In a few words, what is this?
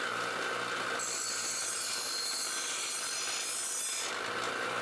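bench grinder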